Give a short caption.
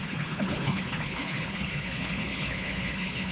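Kobelco hydraulic excavator's diesel engine running steadily.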